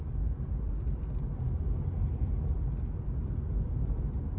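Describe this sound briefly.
Steady low rumble of a car driving, its engine and tyre noise heard from inside the cabin, with a few faint clicks.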